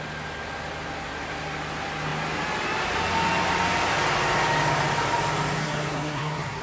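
A train passing by: its running noise grows to a peak about three and a half to four and a half seconds in and then fades away, with a thin steady whine above the rumble.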